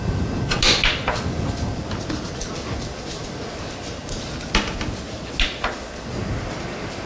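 A few short clicks and light knocks from hands working at a desktop PC tower, swapping USB flash drives: a pair about half a second in, then two more single clicks a little past the middle, over faint room noise.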